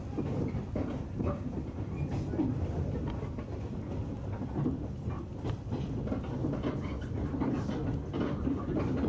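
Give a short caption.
An electric train running, heard from inside the carriage: a steady low rumble with the irregular clatter of wheels over rail joints and points.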